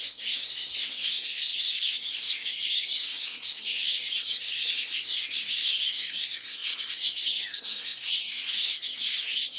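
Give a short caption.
Budgerigars chattering and warbling all at once: a dense, unbroken stream of quick, high chirping notes with no pauses.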